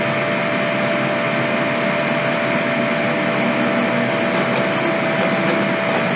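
Steady background hiss of the recording setup with a constant mid-pitched hum tone, and a few faint clicks about four and a half seconds in.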